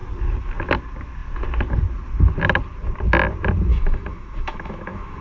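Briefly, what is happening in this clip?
Motorcycle ride recorded on board over an uneven surface.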